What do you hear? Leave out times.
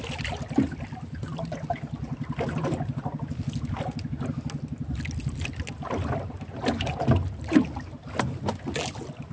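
Wind buffeting the microphone and water slapping against a small outrigger boat at sea, in irregular gusts.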